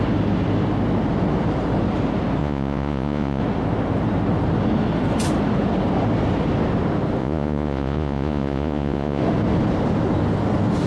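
Steady low rumble of outdoor background noise, with a single sharp click about five seconds in.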